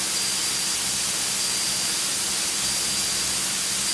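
Steady hiss over a low, even drone from the Beechcraft Baron's two piston engines and propellers, heard inside the cockpit on approach.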